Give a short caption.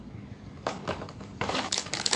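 Swiss roll packaging being handled: a cardboard box opened and its foil wrapper crinkling and rustling.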